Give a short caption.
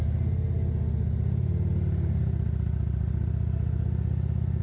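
A 2023 Indian Roadmaster's air-cooled V-twin engine runs at road speed, heard from on board the motorcycle. Its low note shifts in pitch a few times as the throttle is eased and opened through the bends.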